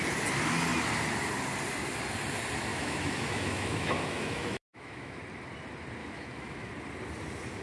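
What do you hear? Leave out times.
Steady road-traffic noise of diesel coach buses and cars passing through an intersection.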